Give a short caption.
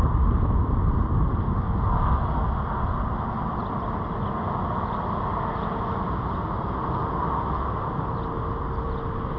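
Car driving slowly, heard from the vehicle: a steady low rumble of engine and tyres on asphalt, with a faint steady hum above it.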